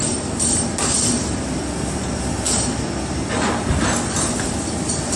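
Takeuchi excavator working in demolition: a steady machine noise with several sharp clanks and crashes of debris, the loudest about a second in and another near the middle.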